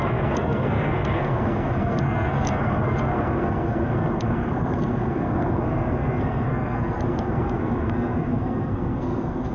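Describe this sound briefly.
Airbus A319 jet airliner taking off and climbing out at takeoff thrust.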